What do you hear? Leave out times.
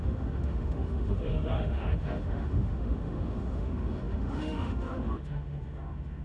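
Steady low road and engine rumble inside a car's cabin at highway speed.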